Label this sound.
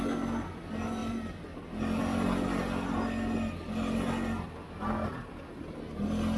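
ATV engine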